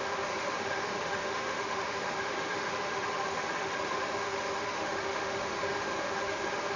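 Shop Fox W1738 wide belt sander running with its variable-speed conveyor feed belt moving: a steady mechanical hum with a constant whine over a hiss.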